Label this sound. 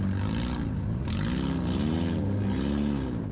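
car engine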